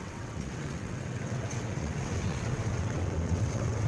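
Low rumble of passing road traffic, swelling toward the end.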